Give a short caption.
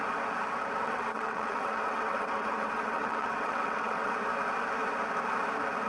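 Engine idling steadily, an even hum that holds the same level throughout.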